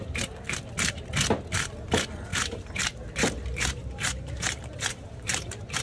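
A hand scraper descaling a large grey mullet: quick repeated scraping strokes, about three a second, as the blade rakes the scales off the fish's side.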